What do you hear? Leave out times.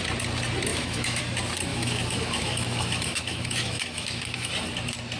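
Metal scrapers clicking and scraping on a frozen stainless-steel plate as rolled ice cream is spread flat.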